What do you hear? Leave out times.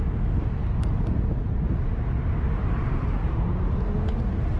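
Road traffic going by: cars pass one after another.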